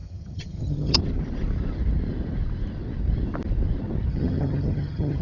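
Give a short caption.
Wind buffeting the microphone: a steady low rumble, with a few faint clicks.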